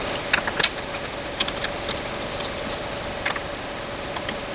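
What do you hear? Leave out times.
Scattered small metal clicks and taps of an Allen key turning the screws that hold an aluminum plate down on an MDF board, a few in quick pairs, over a faint steady hum.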